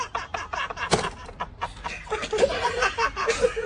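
People laughing in quick repeated bursts, with a single sharp knock about a second in.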